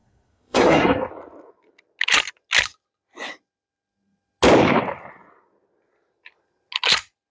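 Two 12-gauge shotgun blasts, about four seconds apart, from a Serbu Super Shorty pump shotgun firing 2¾-inch 00 buckshot. After each shot the pump action is racked with two quick clacks.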